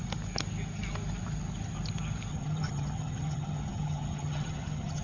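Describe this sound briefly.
Macaque biting and chewing a large yellow fruit close to the microphone, with scattered sharp clicks from its bites, over a steady low rumble and a thin high steady tone.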